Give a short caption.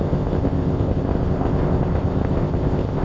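Wind buffeting a moving bicycle's camera microphone, mixed with the rolling rumble of the tyres on the trail surface: a loud, steady low rumble. A few faint ticks break through it.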